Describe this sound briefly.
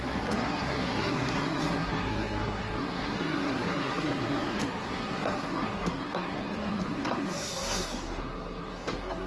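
Scania truck's diesel engine and drivetrain heard from inside the cab, running steadily at low speed, with a faint gliding whine and scattered clicks and rattles.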